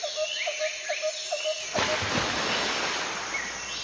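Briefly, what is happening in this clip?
Small birds calling.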